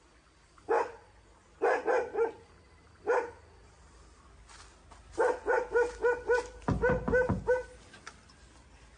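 A dog barking in bouts: a single bark, a quick run of three, another single, then a run of about eight barks in quick succession.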